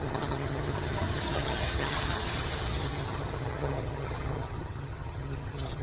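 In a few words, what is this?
dump truck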